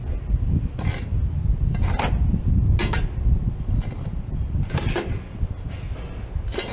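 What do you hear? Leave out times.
Broom sweeping loose sawdust across a concrete floor: about eight short, separate scraping strokes, with a steady low rumble underneath.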